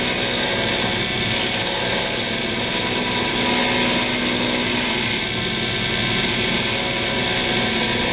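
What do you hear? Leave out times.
Wood lathe running while a hand-held turning tool cuts pen blanks spinning on a mandrel.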